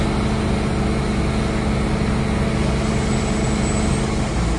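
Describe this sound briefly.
A vehicle engine running steadily at idle.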